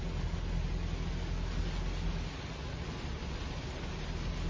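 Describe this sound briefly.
Steady rushing noise with a heavy low rumble from a moving vehicle: wind and road noise on a phone microphone as the vehicle drives along flooded, rain-soaked streets.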